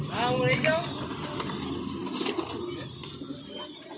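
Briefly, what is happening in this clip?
Several domestic pigeons cooing, their calls overlapping and coming in repeated spells.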